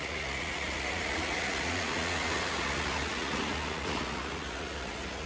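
Steady low machine hum in an enclosed bus terminal, even in level throughout.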